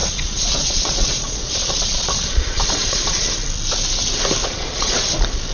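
MG90S micro servos in a 3D-printed quadruped robot whirring in repeated short runs as the robot shifts its body backwards and forwards, with a few faint ticks between them.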